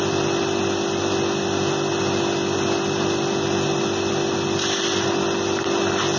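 Steady low electrical hum, with a few faint brief scratches of a pen on notebook paper from about four and a half seconds in.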